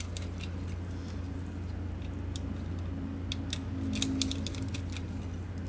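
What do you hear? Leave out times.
Small irregular clicks and clinks of a precision screwdriver, tiny screws and the plastic shell of a Logitech G604 wireless mouse being unscrewed and taken apart, over a steady low hum.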